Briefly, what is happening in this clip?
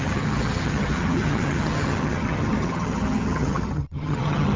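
Electric bike ridden over a snowy road: wind buffeting the microphone and tyre noise.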